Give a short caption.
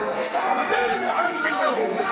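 A crowd of many voices talking and calling over one another, steady and fairly loud.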